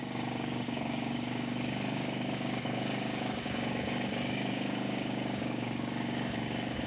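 A boat's engine running steadily at constant speed, an even low throb, with a few faint knocks over it.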